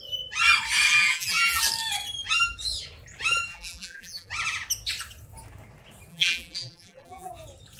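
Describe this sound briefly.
A flock of small parrots chattering, with a stream of short chirps and squawks. It comes in busy overlapping bursts.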